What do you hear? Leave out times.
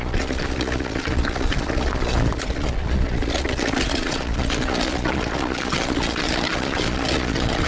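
Mountain bike riding down a dirt trail: a steady rumble of tyres over dirt and rock, with a constant clatter of small knocks and rattles from the bike.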